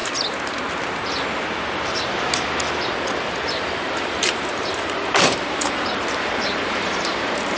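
2013 FAW V5's driver's door shut with one solid thump about five seconds in, over steady outdoor background noise.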